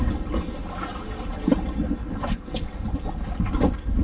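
Water sloshing and lapping against the side of a small fishing boat over a steady low rumble, with a few sharp knocks or clicks through the middle.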